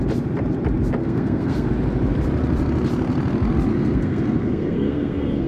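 A group of motorcycle engines, V-twins and four-cylinder bikes, running loud and steady.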